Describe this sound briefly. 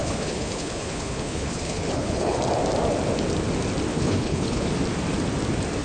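Steady hiss of rain and wind mixed with ocean surf, waves swelling and washing in several times.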